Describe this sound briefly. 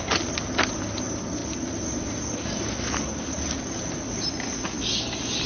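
Steady high-pitched chirring of insects, with a few sharp clicks scattered through it.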